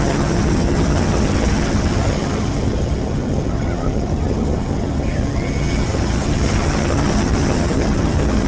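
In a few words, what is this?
sea waves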